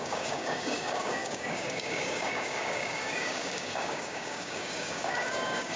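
Double-stack intermodal container cars rolling past on the rails with a steady rumble and rattle, mixed with rain falling. A thin, high wheel squeal rises out of it twice, about one and a half seconds in and again near the end.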